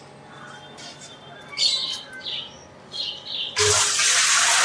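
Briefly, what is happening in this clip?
Water poured from a steel bucket into a large, empty metal cooking pot.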